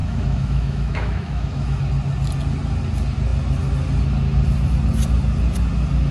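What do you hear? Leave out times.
An engine idling steadily with a low, even hum, and a few light knocks and clicks now and then.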